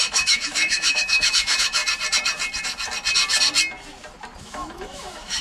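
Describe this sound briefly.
Rapid, rasping scraping strokes in four bursts.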